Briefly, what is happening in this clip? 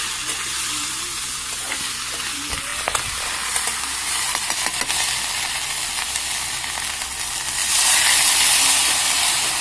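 Pork frying and sizzling in a steel kadai while a metal spatula stirs it, clicking and scraping against the pan.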